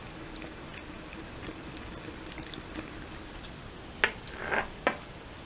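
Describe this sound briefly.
Thin stream of water trickling from a bathroom sink faucet while a cat laps at it, with faint small ticks throughout over a steady low hum.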